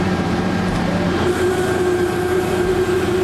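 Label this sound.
fire engine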